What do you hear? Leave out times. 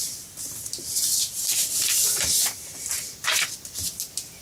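Paper sheets being handled and shifted on a tabletop: scattered soft rustles with a few small taps and clicks.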